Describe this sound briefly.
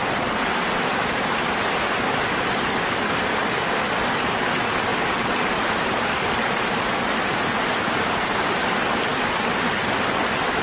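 Water falling from a waterfall in a steady, unchanging rush.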